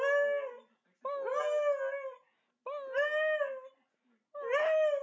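Beagle howling: four short howls in a row, each about a second long, with brief pauses between them.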